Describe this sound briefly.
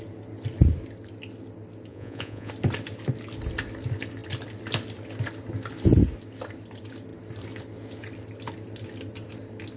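A hand squelching raw beef cubes through a wet yogurt-and-spice marinade in a bowl: irregular squishing and splatting, with a few louder dull thumps, over a steady low hum.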